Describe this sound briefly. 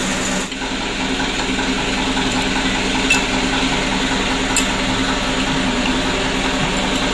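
Steady machine hum in a workshop, with a few faint light metal clicks from small turbocharger parts being handled and fitted by hand.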